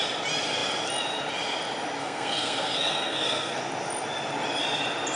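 Steady outdoor forest ambience: a constant hiss with insects buzzing in high-pitched bands that rise and fade every second or so.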